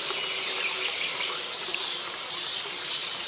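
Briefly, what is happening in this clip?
Nature soundscape of many small birds chirping and twittering over steady trickling water.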